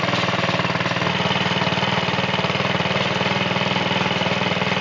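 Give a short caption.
Small gasoline engine of a garden tiller running steadily under load as its tines churn through soil.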